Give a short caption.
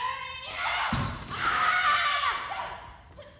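Stage sword-and-shield fight.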